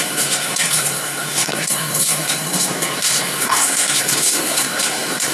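Scattered sharp clicks and rustles of hands handling a fish and line at a hole in the ice, at irregular intervals over a steady low hum.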